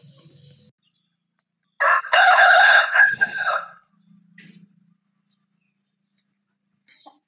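A rooster crowing once, a loud cock-a-doodle-doo starting about two seconds in and lasting about two seconds. Before it, a faint steady high-pitched chorus stops abruptly about half a second in.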